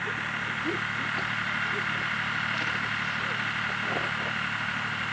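A motor vehicle engine idling, a steady, even hum.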